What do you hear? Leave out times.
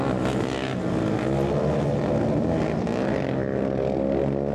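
Several racing ATV engines running hard on a dirt track, their pitch rising and falling as the riders rev up, let off and shift through the corners.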